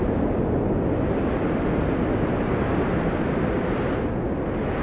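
Wind blowing steadily as a low, even noise with no distinct gusts or whistles. The higher hiss briefly drops away about four seconds in.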